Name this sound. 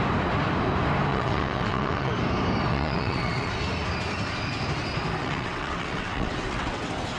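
roller coaster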